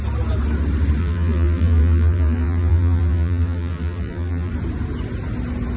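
Low rumble of a car engine, swelling for a few seconds around the middle and easing off, with a faint steady hum above it.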